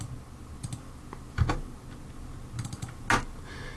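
A few faint clicks from working a computer, with one sharper click about three seconds in.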